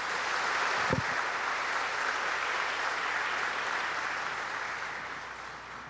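Audience applauding, swelling within the first second, holding steady, then fading out over the last couple of seconds. A single low thump sounds about a second in.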